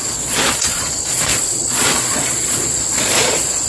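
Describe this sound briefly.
Steady high-pitched chirring of insects.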